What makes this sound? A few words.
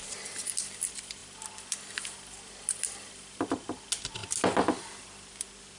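cordless drill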